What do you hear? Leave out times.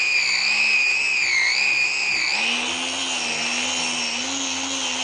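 Handheld electric grinder running continuously while it sands a metal surface, its whine wavering as the load changes.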